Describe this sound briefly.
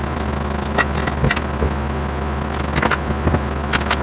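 Scattered knocks and clicks of thin wooden slats and bar clamps being handled and set on a workbench, about ten in all, over a steady low hum.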